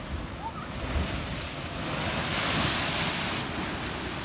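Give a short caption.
Ocean waves crashing onto rocks.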